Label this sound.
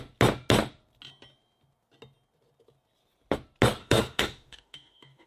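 hammer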